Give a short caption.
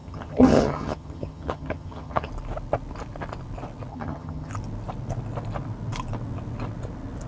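Close-up mouth sounds of a Korean mozzarella corn dog being bitten and chewed: the fried batter crunching, with wet chewing of the cheese.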